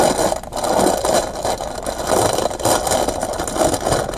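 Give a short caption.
Clear plastic bag of embroidery floss crinkling and rustling as it is handled and pulled open: irregular small crackles and scrapes with no steady rhythm.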